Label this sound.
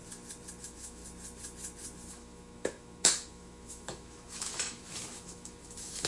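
spice shaker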